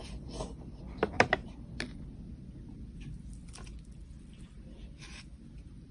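Small handling noises at a table: a few soft clicks and crinkles, the loudest cluster about a second in, over a low steady room rumble.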